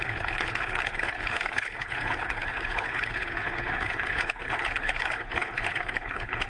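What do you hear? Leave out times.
Mountain bike descending fast on a dirt and gravel trail, heard close to the front fork: continuous clattering and rattling of the bike and its front tyre over the rough ground.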